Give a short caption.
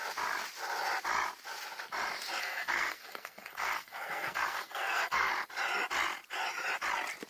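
Alaskan Malamute panting rapidly close by, in long runs of quick breaths with a couple of short pauses, over the regular thud of footsteps in snow.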